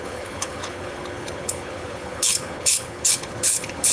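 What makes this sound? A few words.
ratchet wrench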